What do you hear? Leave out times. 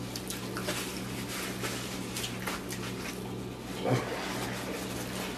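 Close-miked chewing and mouth sounds of a person eating a burger and fries.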